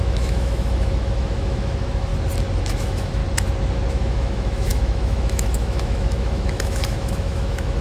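Steady low room hum with a faint steady tone above it, and a few light clicks scattered through, the first about two and a half seconds in.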